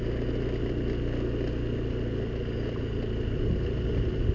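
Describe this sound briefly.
Small Honda scooter engine running steadily while riding.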